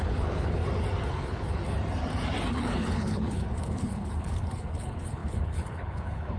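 Trigger spray bottle spritzing water onto soapy hands to rinse them, over a steady low rumble.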